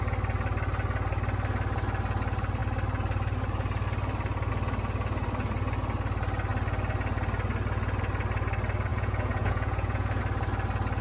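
Tractor engine sound running steadily at an even speed, a low continuous engine note with no revving. It is an engine sound track laid over toy tractors, not a noise the die-cast toys make themselves.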